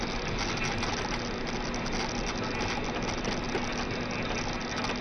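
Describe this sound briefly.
A vehicle engine running steadily, heard as a constant low hum under loud, even noise.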